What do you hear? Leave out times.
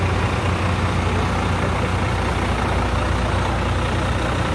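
Retired pumper fire truck's diesel engine idling with a steady low rumble.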